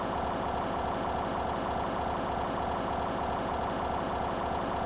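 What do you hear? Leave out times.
A steady mechanical hum with a fast, even pulse, like a running motor or engine, unchanging throughout.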